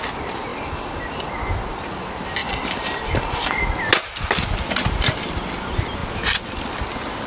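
An axe splitting a log on a chopping block: one sharp crack about three and a half seconds in as the blade strikes and splits the wood, then a few lighter knocks.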